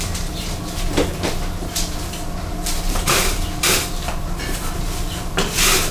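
A broom sweeping a tiled floor: a handful of short swishes, the loudest about three and a half and six seconds in.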